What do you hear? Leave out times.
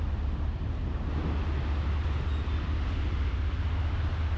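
Steady outdoor city ambience: a constant rumble and hiss of road traffic, with a heavy low rumble throughout.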